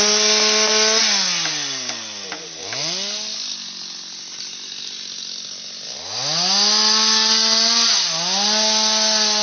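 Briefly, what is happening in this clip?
Stihl MS 250 two-stroke chainsaw cutting felled sengon logs into lengths: it runs at high revs.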